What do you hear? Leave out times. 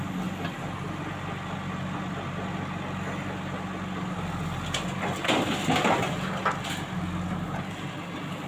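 Diesel engine of a JCB backhoe loader running steadily under load while the backhoe digs.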